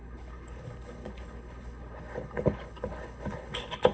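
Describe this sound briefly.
Wire whisk stirring a thick paste of spices and olive oil in a glass bowl, with scattered light clinks and scrapes of metal on glass.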